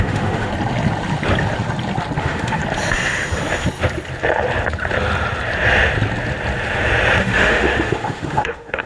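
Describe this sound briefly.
Underwater sound of a scuba diver breathing through a regulator: long gurgling rushes of exhaled bubbles.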